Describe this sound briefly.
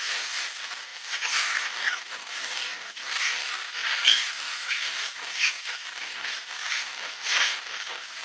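Compressed-air blow gun hissing as it blows dust out of a walk-behind tractor's cylindrical paper air filter.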